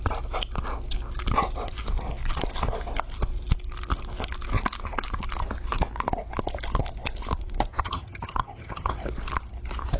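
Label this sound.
dog chewing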